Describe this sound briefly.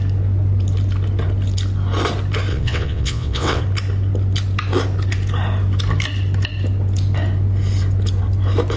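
Eating sounds: wooden chopsticks clicking and scraping irregularly against a ceramic bowl while picking through braised fish in sauce, with some wet squishing. A steady low hum runs underneath.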